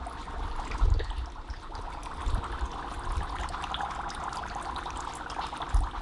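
Dry ice bubbling and fizzing steadily in water in a frying pan, giving off heavy fog, with a few low bumps.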